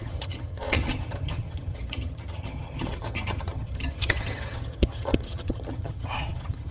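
Rubber transmission cooler hose, lubricated with transmission fluid, being worked by hand onto the cooler's fitting: faint rubbing and squeaking with scattered small clicks, and a low thump near the end as the hose goes as far as it will.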